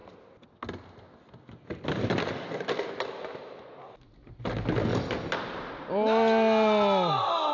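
Skateboard and bongo balance board knocking and rattling on a ramp and a concrete floor as the rider loses them, with several separate knocks. Near the end comes a man's long, loud yell whose pitch falls away, the loudest sound here.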